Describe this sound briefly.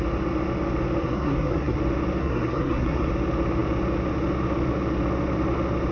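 Let Z-37A Čmelák agricultural plane's Walter M-462 nine-cylinder radial engine and propeller running steadily in flight, heard from inside the cockpit.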